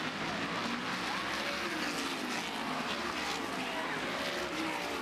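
Several stock car racing engines running hard on a short oval, their pitches sliding up and down as the cars pass.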